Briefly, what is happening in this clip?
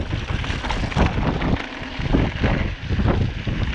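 Wind buffeting the microphone over the rumble and rattle of a 2016 Giant Trance 2 mountain bike rolling down a rocky dirt trail, with frequent clicks and knocks as the tyres and frame go over stones.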